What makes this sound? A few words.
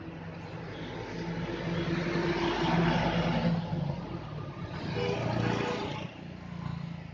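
road traffic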